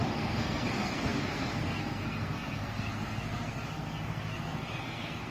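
Steady low outdoor rumble of wind and distant surf at the shore. From about one and a half seconds in, a faint high chirp repeats about two to three times a second.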